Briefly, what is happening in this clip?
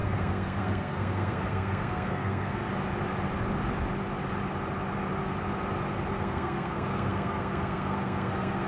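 Mercury 850 85 hp two-stroke outboard motor running as the boat cruises, a steady drone.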